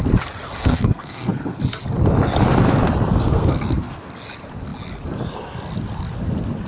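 Spinning reel's drag buzzing in repeated short bursts, stopping and starting, as a hooked fish pulls line off the spool. A low rumble of wind and water lies underneath, heavier in the first half.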